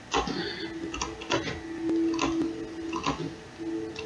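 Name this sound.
computer mouse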